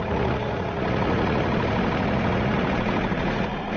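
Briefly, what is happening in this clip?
John Deere 2720 compact tractor's three-cylinder diesel running steadily while its front-mounted rotary broom sweeps snow.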